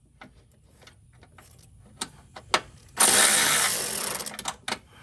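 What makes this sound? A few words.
power tool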